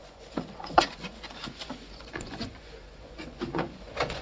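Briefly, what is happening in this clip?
Tableware handled on a wooden table: scattered knocks and clinks of an earthenware bowl, a pot and its lid set down, and a spoon in the bowl.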